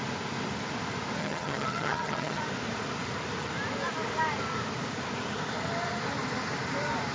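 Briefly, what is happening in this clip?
Steady rush of a small waterfall pouring into a rock pool, with voices of people in the water calling out now and then.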